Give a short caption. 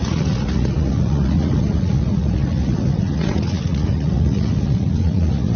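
A large pack of touring and cruiser motorcycles riding slowly past together, their many engines running in a loud, steady, deep din.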